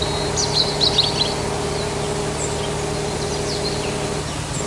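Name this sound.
ambience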